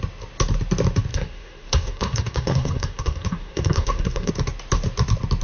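Typing on a computer keyboard: quick runs of key clicks, broken by a couple of brief pauses.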